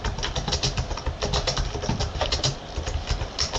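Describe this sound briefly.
Computer keyboard typing in irregular spurts of quick key clicks, with short pauses between phrases.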